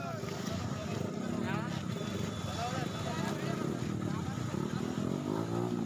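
Motorcycle engines running in a crowd on the move, with men's voices shouting over them.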